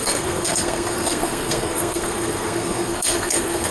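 A wrench clicking as it tightens the bolt on a battery terminal connector: light metallic clicks about every half second, then two sharper ones near the end, over a faint steady hum.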